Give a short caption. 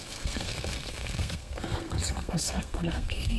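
An elastic bandage being handled and wrapped close to the microphone: fabric rustling, crinkling and rasping, with scattered sharp clicks and soft whispers.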